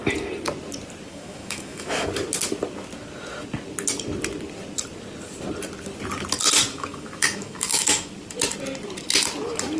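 Close-up eating of crab legs: irregular sharp clicks and crackles of shell being broken and picked apart, with wet mouth smacks. They are sparse at first and come thicker and louder in the second half.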